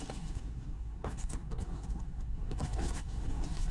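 Cardboard packaging being handled as a cardboard cover is lifted out of a box: soft scraping and rustling of card, with a sharp tap about a second in and a few more near three seconds in.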